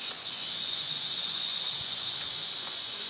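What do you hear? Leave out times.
Male cicada singing with its tymbals.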